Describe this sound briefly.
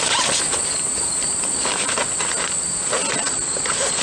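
Nylon carry bag being handled and opened by hand: short soft rustles and scuffs.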